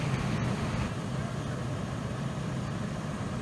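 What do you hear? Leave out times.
Fire engine's engine running steadily at the pump, feeding the hose lines, under the hiss of hose spray.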